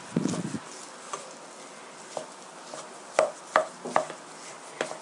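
Stiff mashed-potato dough being mixed with a spatula in a stainless steel bowl: a few soft squishy thumps at the start, then the spatula knocking against the bowl about six times, the loudest pair a little past the middle.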